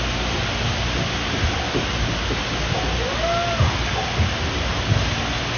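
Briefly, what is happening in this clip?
Steady ambience aboard a ride boat moving along a greenhouse water channel: an even rush of water over a low steady hum.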